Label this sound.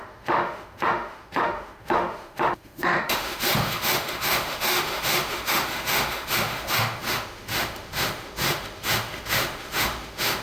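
knife chopping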